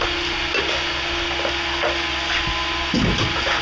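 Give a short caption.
Scattered metal clinks and knocks from stainless steel stock being worked in a bench vise.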